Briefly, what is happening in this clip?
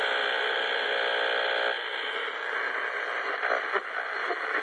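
Packard Bell AM portable radio being tuned across the band: static and hiss between stations with brief snatches of broadcasts.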